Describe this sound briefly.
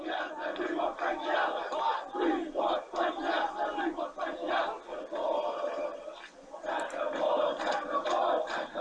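A large crowd of football supporters chanting together, loud massed voices coming in repeated pulses.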